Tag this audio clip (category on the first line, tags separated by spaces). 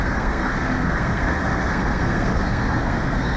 Soundscapes > Nature
artistic-intervention data-to-sound nature weather-data